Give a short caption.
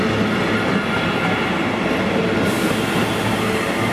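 Freight train of covered hopper wagons behind a Class 66 diesel rolling past close by: a steady, continuous noise of steel wheels running on the rails, with faint high tones held over it.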